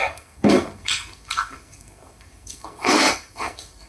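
A breathy exhale after a swallow of soju trails off, then a glass knocks down onto a wooden table about two-thirds of a second in, followed by a few light clicks of chopsticks and another breathy exhale around three seconds in.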